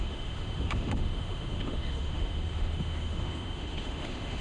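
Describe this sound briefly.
A steady low rumble and a constant thin high whine.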